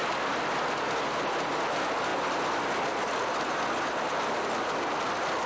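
O scale model train rolling along the layout track: the steady, even running noise of its metal wheels on the rails.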